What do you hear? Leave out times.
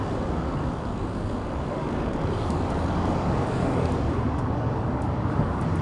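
Steady rush of wind and rolling-tyre noise from a BMX bike ridden fast through city traffic, with street traffic around it.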